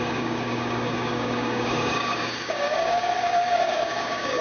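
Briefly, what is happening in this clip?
Bandsaw running and cutting plywood: a steady machine whir with a wavering pitch as the piece is fed into the blade.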